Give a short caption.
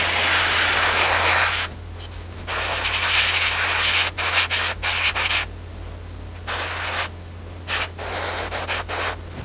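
Airbrush spraying paint onto a small plastic model part for its base coat.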